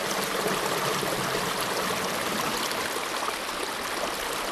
Minnehaha Avenue, Takapuna, Auckland, New Zealand - thorne bay lake outlet
One stream of the outflow of Lake Pupuke